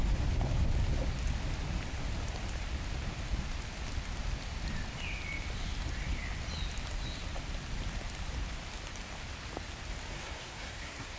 It's raining since a long time. It's a small storm. Trees trickle on the ivy. It's a quiet place, the road is so bad (very old cobblestones) that nobody's passing by there. And rain fall, fall and fall again !
Mont-Saint-Guibert, Belgium, 27 May 2016